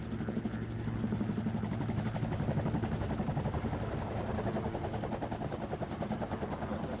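Rotax 912S four-cylinder engine of a gyroplane running at landing and taxi power, driving its pusher propeller, with the fast rhythmic beating of the spinning two-blade rotor over it.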